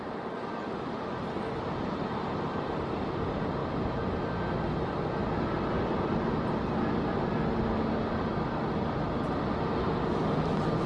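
Heavy rain and gusting wind mixed with the steady rumble of airliner jet engines, slowly building in level; the sound drops off sharply about a second before the end.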